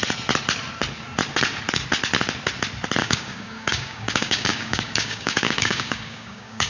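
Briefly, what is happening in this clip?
Fireworks going off.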